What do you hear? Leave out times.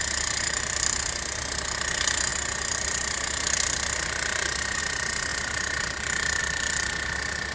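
Construction machinery diesel engines running steadily, with a steady high whine over the low engine hum.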